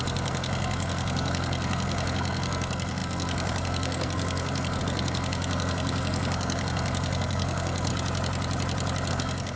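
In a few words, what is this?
aircraft engine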